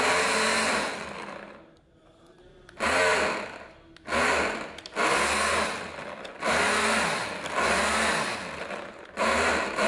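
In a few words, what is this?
drill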